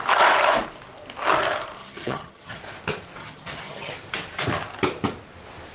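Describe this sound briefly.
Paintball markers firing: repeated sharp pops, singly and in quick runs, mixed with players shouting.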